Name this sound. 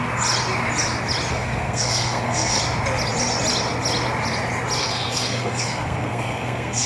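bird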